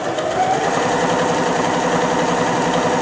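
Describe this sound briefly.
Janome Jem Platinum 760 electric sewing machine sewing a straight stitch.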